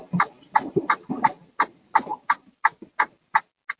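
Short, sharp ticks repeating evenly about three times a second inside a semi-truck cab, with faint low rumble between them.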